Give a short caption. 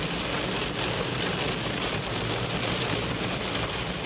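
Heavy thunderstorm rain pelting a car's roof and windscreen, heard from inside the car as a steady, dense hiss.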